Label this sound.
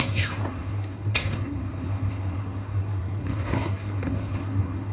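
wok spatula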